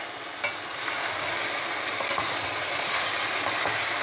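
Chicken and vegetables sizzling in hot oil in a soup pot, sautéing before any water is added. A steady hiss swells about a second in, with a few light clicks.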